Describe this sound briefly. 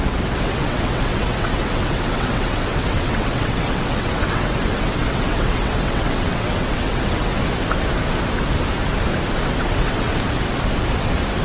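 Crickets singing at night: a steady, high-pitched, finely pulsing chirr that runs without a break. A few faint small ticks show over it.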